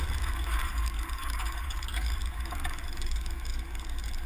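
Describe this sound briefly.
Off-road truck driving over a sandy track, heard from a camera mounted low on its door: a deep wind rumble on the microphone over the engine and tyre noise.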